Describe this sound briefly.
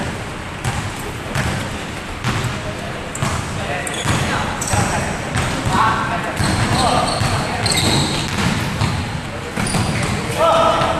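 Basketball game on a hardwood court in a large echoing gym: the ball bouncing and thudding, sneakers giving short high squeaks, and players calling out across the court.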